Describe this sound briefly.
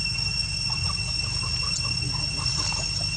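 Steady insect chorus: a continuous high two-pitched drone over a low hum.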